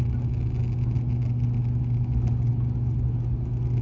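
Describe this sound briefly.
Cabin sound of an ATR 72-500's Pratt & Whitney Canada PW127 turboprops at takeoff power during the takeoff run: a loud, steady low propeller drone from the six-bladed props.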